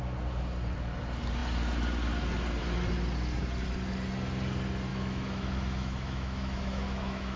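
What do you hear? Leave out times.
Fendt 942 Vario tractor's 9.0-litre six-cylinder diesel engine running steadily.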